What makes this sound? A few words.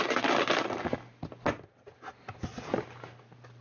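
paper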